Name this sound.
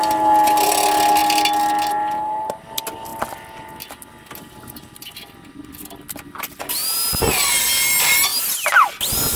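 angle grinder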